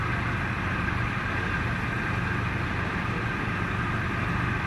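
Ship's engines running steadily: an even low drone with a constant higher whine above it.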